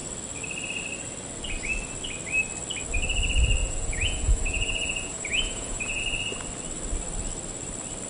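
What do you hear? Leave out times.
Dawn insect chorus of crickets and cicadas, a steady high-pitched drone, with a bird calling in bouts of short high notes, some sliding down, several times over.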